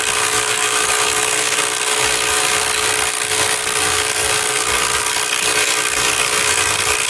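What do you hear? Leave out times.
Kobalt 24V Max brushless cordless impact driver (KID 2024A-03) hammering a long structural lag screw into lumber in one steady, unbroken run.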